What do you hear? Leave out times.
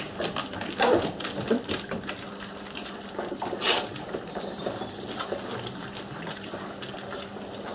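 Twenty-day-old German Shepherd puppies whimpering and squeaking in short wavering cries while they feed from a shared bowl, in several bouts.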